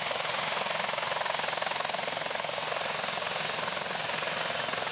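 Eurocopter X3 compound helicopter running on the ground, its five-bladed main rotor, two propellers and twin turboshaft engines all turning. The sound is a loud, steady, fast blade chop that does not change.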